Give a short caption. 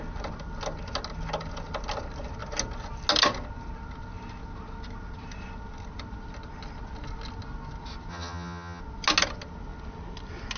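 Light clicks and rattles of a cable-carrier wire track and metal machine parts being handled.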